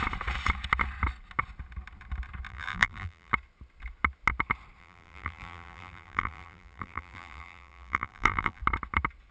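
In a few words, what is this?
wind noise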